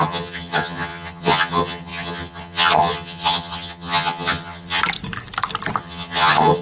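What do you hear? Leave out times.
Hands kneading and squeezing slime.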